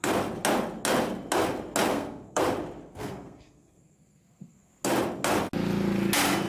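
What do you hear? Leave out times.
Hammer blows on the steel cargo rack of a mini truck.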